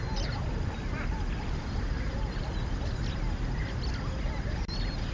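Several wild birds calling: short high chirps and whistles, with repeated lower curved calls, over a steady low rumble.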